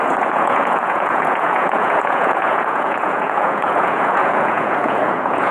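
Crowd applauding, a dense patter of many hands clapping that slowly dies down.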